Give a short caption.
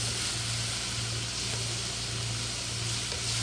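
Chopped onion hitting hot oil in a frying pan.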